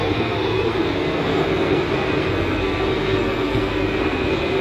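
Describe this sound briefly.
Santiago Metro train running, heard from inside the carriage: a steady rumble with a humming tone.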